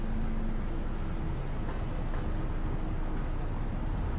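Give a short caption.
Steady rumble and road noise of a moving vehicle, strongest in the low end, with no breaks or sudden sounds.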